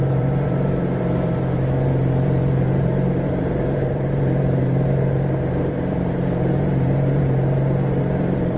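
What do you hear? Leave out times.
Diamond DA42 Twin Star's two engines and propellers droning steadily, heard inside the cabin during the climb after takeoff.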